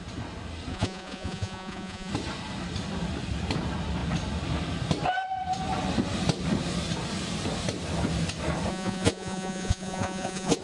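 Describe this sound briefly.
Great Western 4-6-0 steam locomotive No. 6960 and its coaches running slowly past, with hissing steam and the clicking and clanking of wheels on rail joints, growing gradually louder as the train draws alongside.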